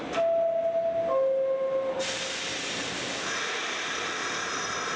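R46 subway car's door-closing chime, two descending tones, followed by a loud hiss of compressed air lasting about four seconds.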